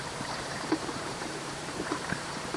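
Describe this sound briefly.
Small boat under way at slow no-wake speed: a faint steady motor hum under a haze of water and wind noise.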